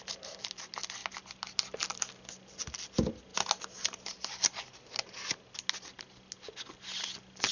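Foil booster-pack wrapper crinkling and crackling in the hands as the cut pack is opened and the trading cards are slid out, in many short irregular crackles.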